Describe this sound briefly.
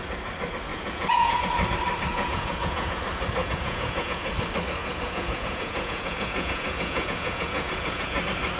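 Steam locomotive hauling a goods train on the approach, its running noise growing steadily louder as it comes closer.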